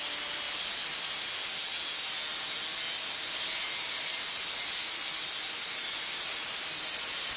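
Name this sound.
angle grinder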